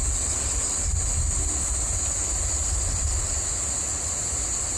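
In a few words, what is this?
insects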